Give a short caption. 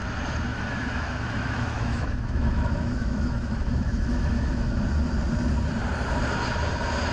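Racing riverboat's outboard motor running hard at speed.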